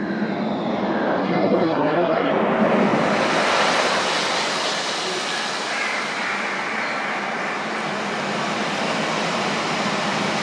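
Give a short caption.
Rushing waterfall played through the exhibition's speakers with a waterfall projection.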